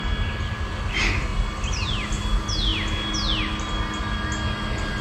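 A bird calls three times in quick succession, each call a short whistle sliding downward in pitch, after a brief chirp. Under it run a faint steady hum and a low rumble.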